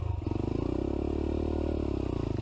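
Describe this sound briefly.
Dirt bike engine running under a rider on a rough trail, its pitch rising and falling with the throttle.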